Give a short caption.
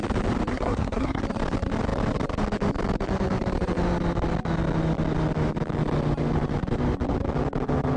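Kawasaki ZX-10R inline-four running at highway speed through its new exhaust, heard over heavy wind and road rush.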